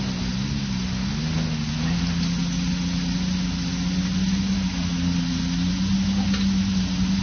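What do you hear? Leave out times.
Steady hiss from the radiant propane heater burning under a frying pan.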